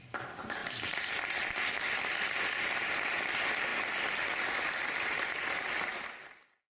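Audience applauding, breaking out suddenly a moment after the ensemble's final chord has died away, then fading out near the end.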